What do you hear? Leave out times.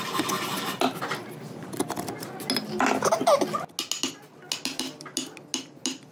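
Hand wood chisel cutting a mortise in a hardwood slab: scraping and paring in the wood.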